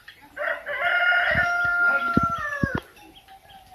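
A rooster crowing once, a single long call of about two and a half seconds that holds its pitch and drops at the end.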